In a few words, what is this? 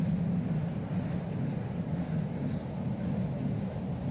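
freight train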